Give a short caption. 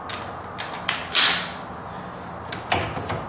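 Scattered clicks and clinks of hand tools on metal.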